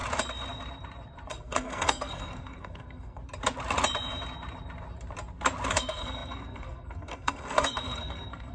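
Recoil pull-starter of a Honda EX1000 suitcase generator yanked five times, about every two seconds: each pull a short ratcheting whir as the engine turns over without catching. It is a no-start, though there is fuel in it.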